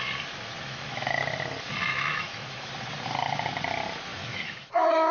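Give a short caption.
Koala bellowing: a low, rhythmic pulsing series.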